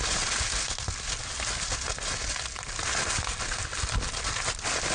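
Bubble wrap and thin plastic wrap crinkling and rustling as they are pulled open by hand from around a slime container, with sharp crackles throughout.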